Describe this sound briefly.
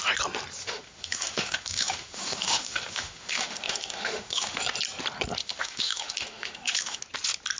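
Crunching and chewing of Takis Intense Nacho rolled tortilla chips close to the microphone: a steady run of sharp, crisp crunches.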